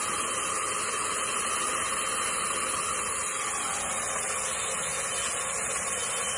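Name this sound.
pole saw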